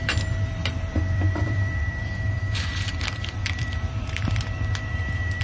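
A plastic packet of cumin seeds being handled, with crinkling rustles and small clicks, the densest about two and a half seconds in, over a steady low hum with a faint thin whine.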